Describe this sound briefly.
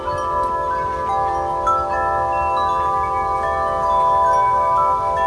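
Chimes ringing: many overlapping, sustained tones that hang and slowly fade.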